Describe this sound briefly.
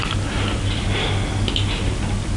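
A few faint, scattered computer mouse and keyboard clicks over a steady low electrical hum.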